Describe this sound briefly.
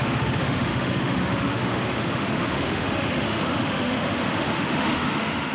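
Hitachi ZX200LC long-reach excavator running steadily as it works, its diesel engine and hydraulics making a loud, even mechanical noise with faint whines that rise and fall.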